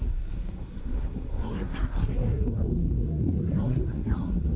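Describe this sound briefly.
Wind noise rushing over the microphone of a GoPro carried down a ski run.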